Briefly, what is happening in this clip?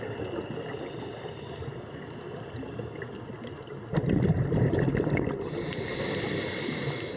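Scuba diver breathing through a regulator underwater.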